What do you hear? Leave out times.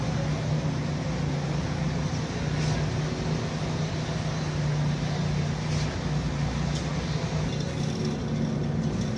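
Putzmeister truck-mounted concrete boom pump running while it pumps concrete: a loud, steady drone with a strong low hum, and a few sharp knocks scattered through it.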